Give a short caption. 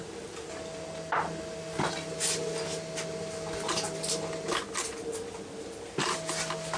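A varied tit tapping and pecking at a plastic seed feeder: sharp, irregular clicks, several in quick runs.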